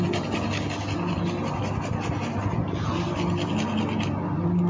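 A garlic clove being rubbed quickly back and forth across a flat stainless-steel hand grater, giving a fast, regular rasping scrape that stops a little after four seconds in. A single sharp tap follows near the end.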